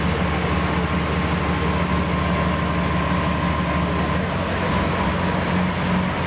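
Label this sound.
tractor engine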